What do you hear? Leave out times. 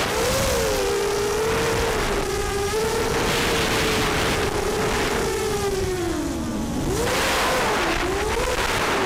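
ImmersionRC Vortex 250 Pro FPV racing quadcopter's brushless motors and propellers whining loudly, the pitch wavering up and down with the throttle, heard from on board the quad with rushes of wind noise.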